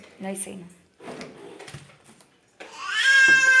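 A young child's long, high-pitched vocal squeal, starting about three seconds in, held at nearly one pitch and sliding slightly down.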